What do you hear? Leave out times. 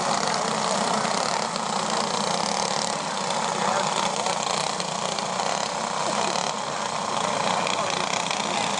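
A pack of flathead four-stroke racing kart engines running hard as the karts race around a dirt oval.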